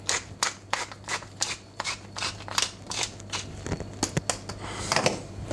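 Wooden pepper mill grinding black pepper, a dry rasping crunch with each twist, about three or four a second. The grinding stops about three and a half seconds in, followed by a few light knocks and rustling.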